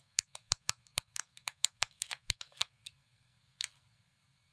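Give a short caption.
Knockoff Lego-compatible plastic bricks being clicked and snapped together by hand: quick runs of sharp clicks broken by a few short pauses.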